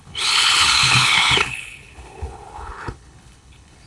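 A person exhaling a breath of vapour from an e-cigarette: one breathy rush lasting about a second and a half, followed by a few faint clicks.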